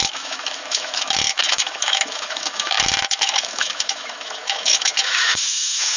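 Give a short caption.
Wooden hammer handle being sanded with an abrasive disc on an angle grinder, a loud rough scraping that comes and goes with many short breaks.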